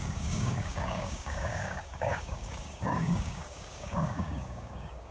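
Dogs growling in play while they wrestle, in short bursts every second or so, the loudest right at the start.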